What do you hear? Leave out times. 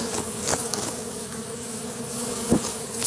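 A swarm of honey bees buzzing close by: a steady hum of many wings.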